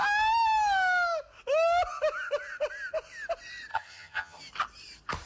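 A man laughing hard: a long, high, wavering shriek of laughter, a shorter second one, then a quick run of 'ha-ha' bursts, about five a second, that trail off.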